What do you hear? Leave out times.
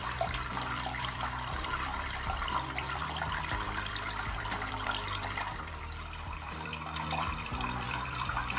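Water splashing and trickling steadily down a small homemade cement waterfall fountain.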